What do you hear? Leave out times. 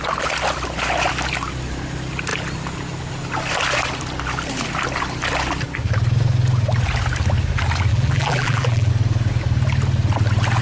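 Hands splashing and sloshing in shallow muddy rice-paddy water, in a run of short splashes.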